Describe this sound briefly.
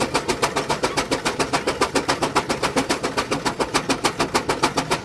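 Steam ploughing engine working.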